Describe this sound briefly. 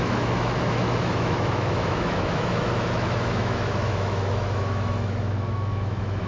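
Komatsu PC800-7 hydraulic excavator's six-cylinder turbodiesel running under load as the machine swings and works its boom and bucket.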